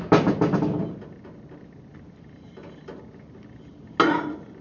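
Rotor and shaft assembly of a Viking internal gear pump sliding into the pump casing: metal clicks and scraping in the first second, then a sharp metal clank about four seconds in as the rotor seats against the casing, and a lighter knock just after.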